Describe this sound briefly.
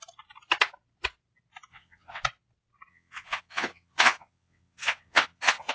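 Irregular sharp plastic clicks and snaps of a laptop's bottom cover being pressed along its edges and clipped into place by hand. A few scattered clicks come first.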